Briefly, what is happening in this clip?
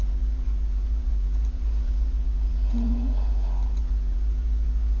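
Computer keyboard keys tapped in short scattered bursts, with a few clicks, over a steady low hum.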